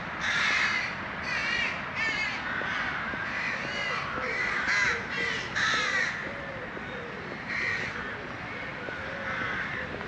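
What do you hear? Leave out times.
A flock of crows cawing, many calls overlapping without a break.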